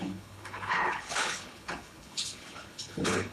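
Knife and fork scraping and clinking on a plate while a pancake is cut, in several short irregular strokes, the loudest near the end, over a faint low steady hum.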